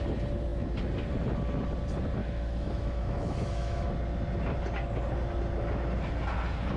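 Yanmar mini excavator's diesel engine running steadily, heard close from the operator's seat, with a few sharp clanks of scrap steel as the bucket and thumb push burned metal roofing down into a trailer.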